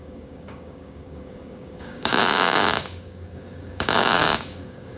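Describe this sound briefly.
MIG welder laying a series of short tack welds on car-body sheet steel.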